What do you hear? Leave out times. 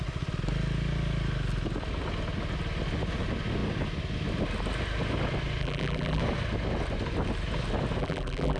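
A KTM 390 Adventure's single-cylinder engine running as the motorcycle rides along, mixed with wind rushing over the microphone. It is loud and steady throughout.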